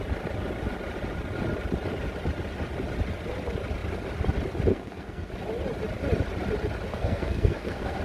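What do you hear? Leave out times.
Clark C30 forklift engine running steadily as the truck is driven at low speed.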